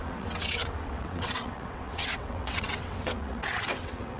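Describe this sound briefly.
Steel mason's trowel scraping and spreading rapid-set mortar onto a concrete block chimney in many short, irregular strokes, plastering a patch.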